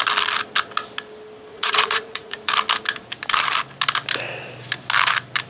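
Plastic Rubik's Cube layers being turned by hand: quick clicking and clacking in several short spurts with brief pauses between.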